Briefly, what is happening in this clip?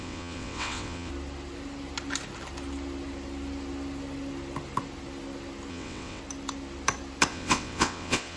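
Farrier's driving hammer tapping a horseshoe nail through the shoe into the hoof.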